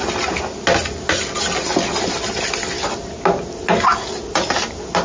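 Metal utensil knocking and scraping against a pan on a hot griddle, about six sharp clinks, some of them ringing briefly, over a faint steady sizzle of food cooking.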